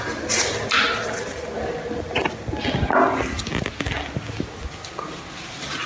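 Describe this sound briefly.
Someone chewing and handling toilet paper.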